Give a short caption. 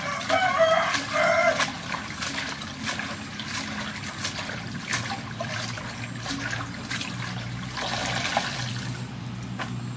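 Water splashing and sloshing in a large aluminium basin as hands swish and rinse leafy greens, in irregular bursts.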